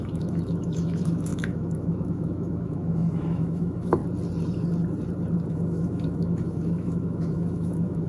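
Water poured into a bowl of dry falafel mix at the start, then stirred in with a wooden spoon: soft wet squelching and sloshing, with a small click about three and a half seconds in, over a steady low hum.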